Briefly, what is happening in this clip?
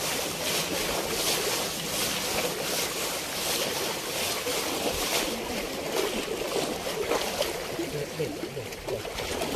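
Shallow seawater washing and sloshing over rocks, with small splashes as people wade and drag a fishing net through it.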